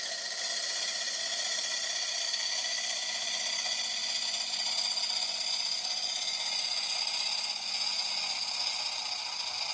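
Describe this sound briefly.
Cotswold Heritage Perseus model steam engine running on steam.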